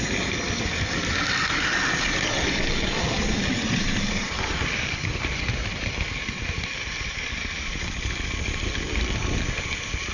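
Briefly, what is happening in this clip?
A model railway train running along its track, heard from a camera riding on the train: a steady rumble of wheels and motor with fast clicking over rail joints and points.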